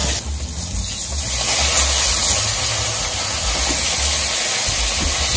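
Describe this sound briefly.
Atlantic mackerel fillets sizzling in hot cooking oil in a frying pan.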